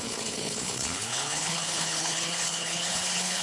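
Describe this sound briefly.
Echo CS-670 two-stroke chainsaw running at idle while its carburetor is being tuned.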